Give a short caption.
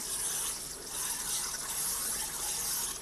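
CNC waterjet cutter slicing through thin sheet metal: a loud, steady high-pressure hiss and spray of water with a harsh, high-pitched edge, wavering a little as the head travels along the cut.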